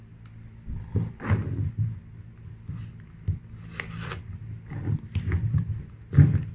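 Handling noise from a cardboard pen-tablet box being opened: fingers rubbing and scraping on the paperboard as the lid is pried at its edge and slid open, in uneven strokes with a louder scrape about six seconds in. A steady low hum runs underneath.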